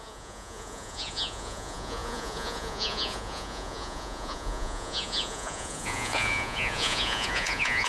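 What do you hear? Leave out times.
A flying insect buzzing, its pitch wavering.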